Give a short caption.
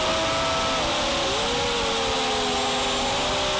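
Racing quadcopter's brushless motors and propellers whining, several tones rising and falling together as the throttle changes, over a steady rush of wind, heard from the camera on the quadcopter itself.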